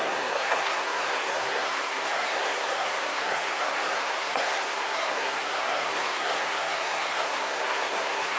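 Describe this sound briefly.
Shallow river running over rocks in a riffle: a steady, even rush of flowing water.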